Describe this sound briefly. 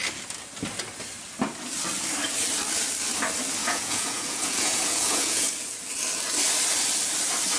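A few knocks and clicks.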